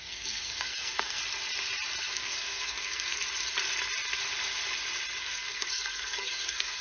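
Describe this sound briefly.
Pieces of bone-in meat sizzling and frying in hot oil in a stainless steel pressure cooker pot, a steady hiss.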